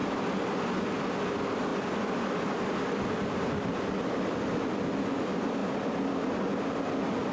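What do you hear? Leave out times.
Steady engine hum of a container ship under way, mixed with the rush of wind and water. It holds at an even level with no breaks.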